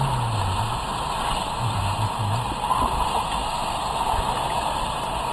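Swimming pool water heard through a submerged camera: a steady muffled underwater rush, with low muffled tones rising and fading a few times.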